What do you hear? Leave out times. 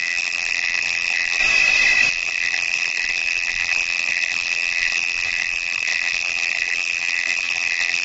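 Night-time nature ambience of calling insects: a steady high trill.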